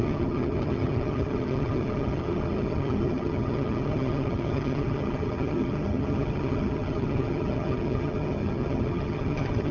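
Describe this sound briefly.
Cessna 172 SP's four-cylinder Lycoming IO-360 engine and propeller running steadily in flight, heard as a constant drone inside the cabin.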